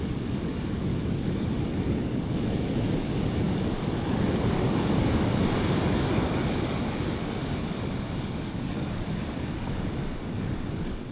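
Ocean surf breaking and washing up over the sand in the shallows, a continuous rush that swells around the middle, with wind buffeting the microphone.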